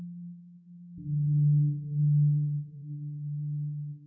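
A low, steady drone of a few held tones, likely from the film's score, which enters about a second in and swells and eases in level.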